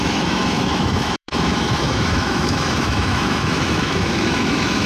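Wind buffeting the phone's microphone: a steady, even rumble, with the audio cutting out for a split second about one and a half seconds in.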